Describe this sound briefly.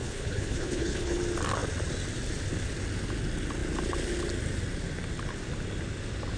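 Heavy rain and wind noise on a helmet-mounted microphone while a Honda Vario 125 scooter's single-cylinder engine runs underneath, riding off through a storm.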